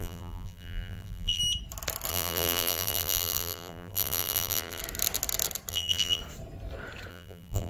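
Handheld inkjet printer giving two short, high beeps about four and a half seconds apart. In between comes a rough rubbing noise as the printer is slid across the side of a steel drum.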